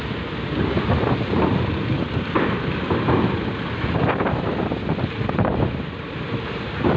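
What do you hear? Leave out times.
Wind buffeting the microphone over the running of vehicles driving across a steel ramp onto a ferry, with a few short knocks scattered through it.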